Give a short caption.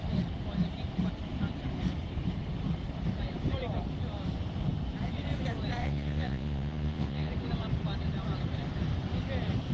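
Vintage railway passenger coaches rolling past on the rails.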